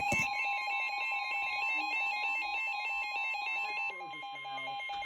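Weather alert radios sounding a NOAA Weather Radio warning alarm: a steady alert tone with the radios' fast high-pitched alarm beeping over it. The beeping stops about two-thirds of the way in, and the steady tone carries on.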